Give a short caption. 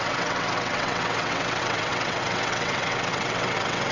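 Band sawmill's engine running steadily under load as the mill cuts.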